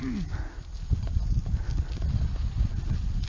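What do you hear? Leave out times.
Wind rumbling on the camera microphone while a road bike's tyres grind over a rutted, sandy dirt track, with occasional sharp knocks and rattles as the bike jolts over bumps.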